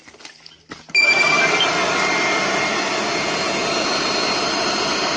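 Electric ducted fan on a homemade powered exoskeleton suit kicking on abruptly about a second in, running with a loud steady rush of air and a thin high whine, then shutting off and winding down at the end. It is an accidental, premature firing of the suit.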